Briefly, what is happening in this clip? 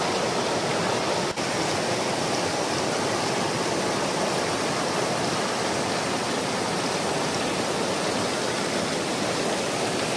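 Waterfall pouring into its pool.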